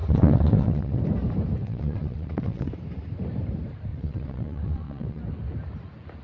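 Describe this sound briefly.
Horse cantering on a sand arena.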